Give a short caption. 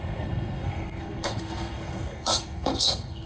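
Metal spatula scraping and knocking against a metal wok as stir-fried food is dished out onto a glass plate.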